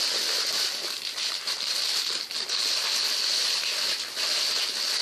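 Clear plastic bag crinkling and rustling irregularly as a squishy toy wrapped in it is handled.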